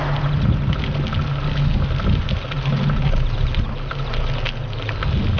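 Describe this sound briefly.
Bicycle riding noise.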